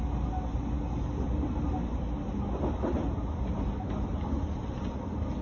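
Odakyu 3000 series electric commuter train running along the track, a steady rumble of wheels on rail with a brief louder clatter about three seconds in.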